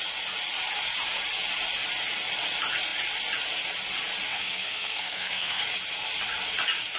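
Diced onion, with ginger, garlic and green chilli paste, sizzling steadily in hot oil in a frying pan over a high flame.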